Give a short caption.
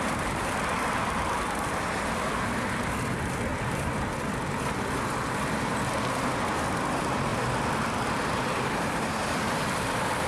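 Steady road traffic: motor vehicles passing close by, a continuous hiss of tyres on pavement with a low engine hum.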